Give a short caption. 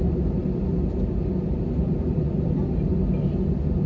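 Cabin noise inside a taxiing Airbus A320: a steady low rumble of the jet engines at taxi power and the airliner rolling along the taxiway, heard through the fuselage.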